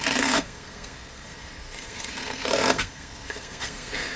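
Marking knife drawn along a square, scoring a line across the grain of softwood timber: two short scratchy strokes about two and a half seconds apart.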